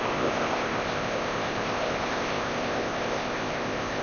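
Fast, swollen river rapids rushing in whitewater: a steady, even rush of water with no breaks.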